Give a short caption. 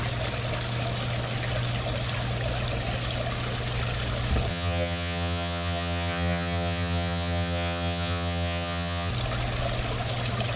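Water from a large Serenity artificial-rock pool waterfall running down its ledges in several thin streams and splashing into the swimming pool, a steady trickling and pouring.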